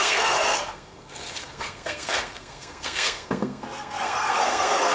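Small hand plane cutting a 45-degree chamfer along the inside edge of a wooden picture-frame piece, each pass a hissing shaving stroke. One long stroke ends about a second in, a few short scrapes follow, and another long stroke starts past the four-second mark.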